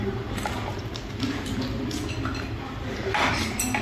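Chopsticks clicking against a ceramic rice bowl: faint taps, then a sharper clink a little over three seconds in and a smaller one just after.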